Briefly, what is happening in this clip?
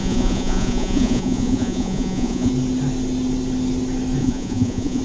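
Self-propelled crop sprayer's engine running steadily, heard from inside the cab, with a steady hum over a low rumble.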